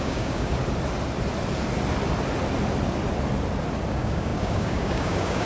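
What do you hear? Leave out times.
Steady outdoor sea noise: wind buffeting the microphone and water washing.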